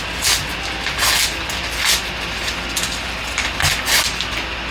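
A yellow paper envelope being torn open by hand: a handful of short ripping and crinkling sounds, the loudest about four seconds in.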